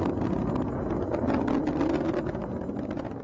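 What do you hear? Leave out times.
Atlas V rocket with its RD-180 main engine and two solid rocket boosters firing during ascent.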